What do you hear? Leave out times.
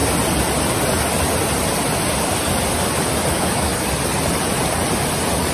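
Water rushing steadily down a shallow cascade of small falls over rock ledges.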